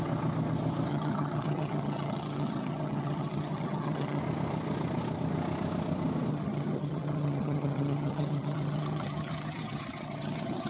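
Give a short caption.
Diesel-electric locomotive hauling a passenger train out of the station under power, its engine drone growing heavier and steadier as the train gathers speed and comes past. Short horn sounds are heard.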